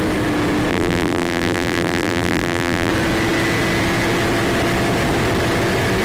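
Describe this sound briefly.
Snowmobile engine running at trail speed, loud and close, its pitch wavering as the throttle changes.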